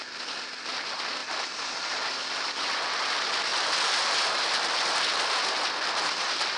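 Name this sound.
wind noise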